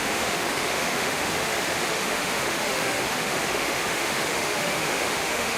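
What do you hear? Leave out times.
Steady rushing noise with no distinct events.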